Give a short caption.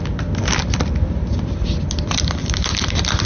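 A Panini Prizm trading card pack's wrapper being crinkled and torn open by hand.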